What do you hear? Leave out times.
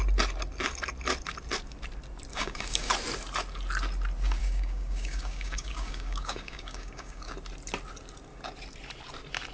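Close-miked chewing and crunching of crispy fried chicken.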